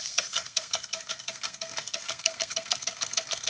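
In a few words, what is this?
Stirling engine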